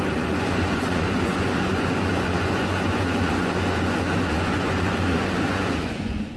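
The 6.6-litre Duramax LMM V8 turbo-diesel of a 2009 Chevrolet Silverado 2500HD idling steadily in park, then switched off with the key about six seconds in, its sound dying away over about a second.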